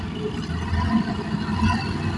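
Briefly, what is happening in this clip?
Diesel engine of a Caterpillar 12G motor grader running under load while it grades the soil.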